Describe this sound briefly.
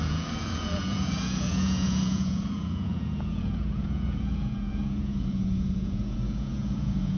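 Off-road 4x4's engine running in a loud, uneven low rumble as it works to climb a slippery, muddy track.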